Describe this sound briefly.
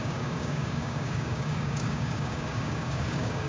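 Steady low hum of city background noise.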